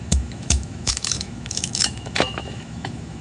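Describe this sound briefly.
A steel bowie knife working a stick of resinous fatwood.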